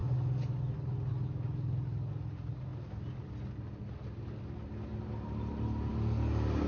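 Steady low motor hum, like an engine running nearby, with a few light clicks and a sharper knock near the end.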